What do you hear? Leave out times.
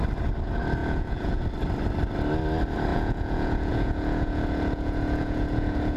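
Bicycle-mounted "China girl" two-stroke tightcase engine with a 21 mm PHBG carburettor, running steadily under load. Its pitch wavers up and down several times as the throttle is worked through deep snow.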